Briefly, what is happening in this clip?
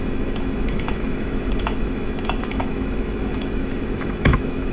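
Scattered light clicks of a computer mouse and keyboard while commands are copied and pasted.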